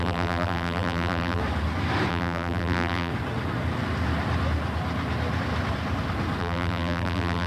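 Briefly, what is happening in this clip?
Two drag cars, a silver 1971 Chevelle and a yellow Nova, rumbling at the starting line.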